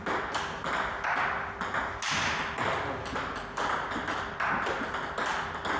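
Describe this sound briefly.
Table tennis rally: a celluloid-type ball struck by rubber-faced rackets and bouncing on the table, a steady run of sharp clicks.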